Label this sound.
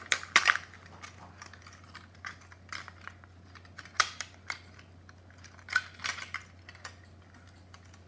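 phone handset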